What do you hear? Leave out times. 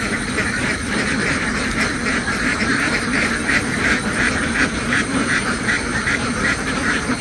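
A flock of domestic ducks quacking, many short calls overlapping in a steady chorus.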